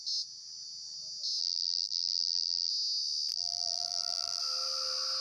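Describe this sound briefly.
A loud, steady, shrill daytime insect chorus.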